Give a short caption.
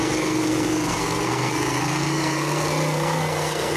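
Mega truck's engine running hard at high revs as the truck churns through a mud pit on tractor tires.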